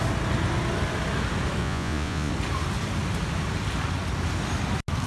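Steady outdoor street noise with a continuous low traffic rumble, cut off briefly twice.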